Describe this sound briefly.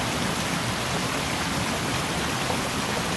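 A Highland river's water running steadily, an even rushing with no breaks or changes.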